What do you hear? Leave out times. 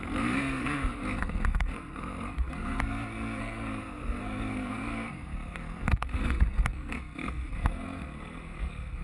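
Dirt bike engine running as the bike is ridden over rough ground.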